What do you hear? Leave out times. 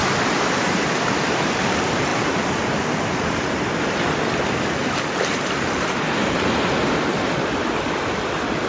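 Ocean surf washing in over black rocks and a shallow reef.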